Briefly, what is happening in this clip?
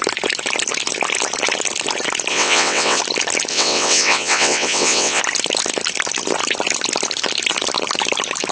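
Water pouring and splashing steadily from a homemade toy tractor's small water pump.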